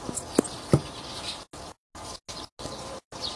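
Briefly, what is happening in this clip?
Small birds chirping in short high calls.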